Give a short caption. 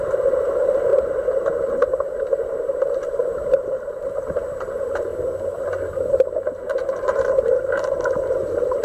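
Muffled underwater noise picked up by a submerged camera in a swimming pool: a steady hum with scattered small clicks.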